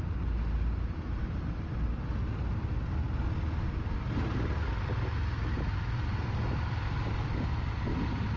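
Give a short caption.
A small Honda motorcycle's engine running steadily at low speed while it is ridden, with wind rumbling on the helmet-mounted microphone.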